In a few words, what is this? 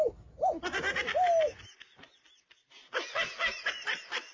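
laughter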